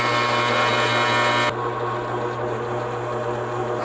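Benchtop drill press motor running with a steady hum while a twist bit cuts a pilot hole into a hard steel brake pedal. About two seconds in the high cutting noise drops away and the sound turns quieter.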